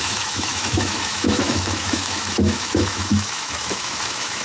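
A sweet-and-sour lemon syrup poured over tempered mustard and sesame seeds sizzling steadily in a small saucepan on a gas flame. A few soft knocks come between about one and a half and three and a half seconds in.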